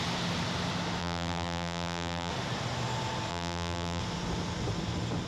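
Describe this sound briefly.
Versatile 550 four-wheel-drive tractor's Cummins six-cylinder diesel engine running steadily as the tractor drives past.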